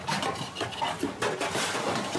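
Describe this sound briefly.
Stainless steel trays and pans clattering and scraping against each other and the stainless steel sink as they are scrubbed by hand, a continuous run of irregular metal clanks.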